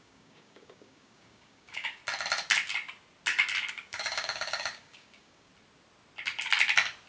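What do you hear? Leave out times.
Aggressive typing on a mechanical keyboard.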